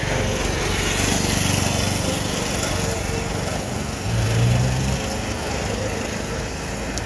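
Steady outdoor background noise with a low hum that swells briefly about four and a half seconds in.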